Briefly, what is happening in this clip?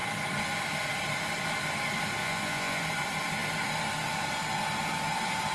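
Electric heat gun running steadily: an even rush of blown air with a steady motor whine through it.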